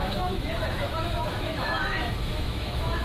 Sanmin Rd., Douliu City - Old market
Walking in the market, Sellers selling sound, Old market